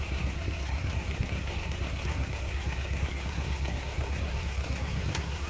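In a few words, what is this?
tractor engine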